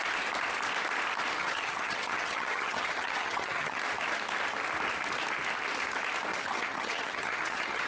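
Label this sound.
audience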